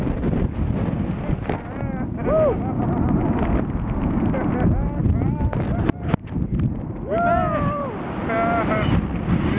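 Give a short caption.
Freefall wind rushing and buffeting over the camera microphone during a tandem skydive.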